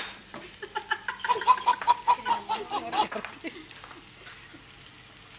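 A person laughing in a quick run of high ha-ha pulses, about a second in, lasting about two seconds.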